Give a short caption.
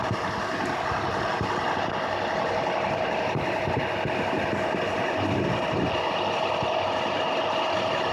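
IC CE school bus diesel engine running steadily at high idle.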